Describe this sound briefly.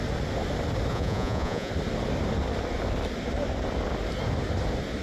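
Open-air beach ambience: a steady rush of wind and surf.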